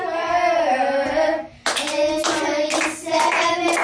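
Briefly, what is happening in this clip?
A group of children singing a memorized chant together while clapping their hands along, with a couple of brief pauses between verses.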